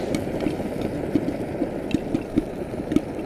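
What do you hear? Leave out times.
Popcorn kernels popping inside a glass-lidded kadai, irregular sharp pops over the steady roar of a pressure stove's burner.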